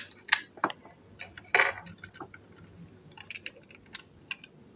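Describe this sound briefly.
Scattered small clicks and taps of plastic toy train parts being handled and fitted together.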